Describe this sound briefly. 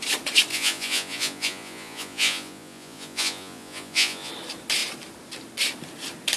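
Sleeved Yu-Gi-Oh cards being handled and shuffled.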